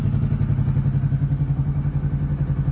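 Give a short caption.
2015 Honda CB500F's parallel-twin engine idling through an aftermarket Black Widow exhaust.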